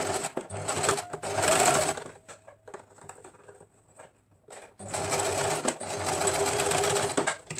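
Domestic electric sewing machine running a zigzag stitch over the elastic in a shorts waistband, in two runs of about two and a half seconds each with a pause between. A few sharp clicks follow near the end.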